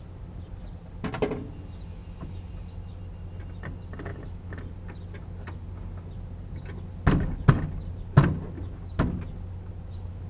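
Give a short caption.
Case 1190 tractor engine idling with a steady low hum, with sharp knocks or clunks over it.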